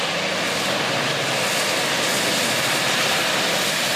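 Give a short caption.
Two diesel-electric freight locomotives working at full throttle (notch 8): an EMD SD70 with its 16-cylinder 710G two-stroke and a GE C40-8 with its 7FDL16 four-stroke. They approach and pass close below.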